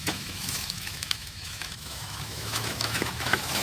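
Grass and leaves rustling and crackling as a hand pushes through undergrowth, with scattered small snaps, growing louder near the end.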